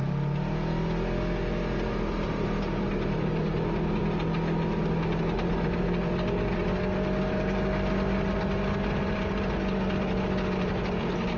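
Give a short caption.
2018 Polaris XP 1000 High Lifter side-by-side driving in 2WD, heard from under the front end.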